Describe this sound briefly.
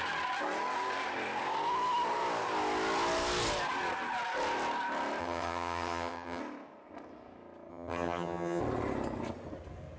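Drift car engine revving up and down in quick repeated surges as the car slides, with tyre squeal.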